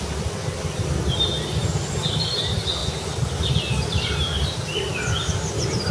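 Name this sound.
birds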